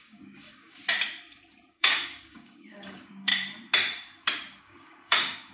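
A utensil clinking against a glass mixing bowl while chicken pieces are stirred, about seven sharp clinks at uneven intervals.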